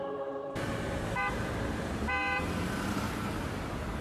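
City street traffic noise with two car horn toots, a very short one about one and a half seconds in and a slightly longer one about a second later.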